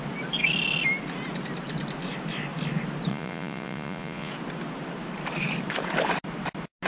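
Birds calling, with a short call about half a second in, a quick run of high ticks, and another call near the end, over low steady wind and water noise. In the last second the sound cuts out several times.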